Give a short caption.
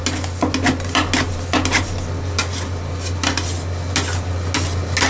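Metal spatulas scraping and tapping on a stainless steel pan while working rolled ice cream, over a steady low hum.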